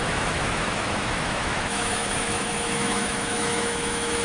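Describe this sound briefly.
Sawmill band saw running and cutting timber.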